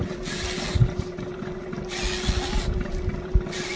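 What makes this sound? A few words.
boat engine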